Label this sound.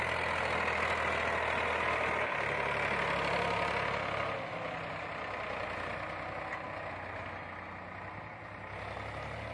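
diesel engine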